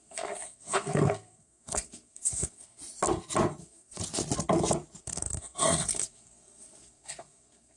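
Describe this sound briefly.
Hands handling small plastic toy animal figures and a plastic playset on a wooden tabletop: scattered taps, clicks and scrapes.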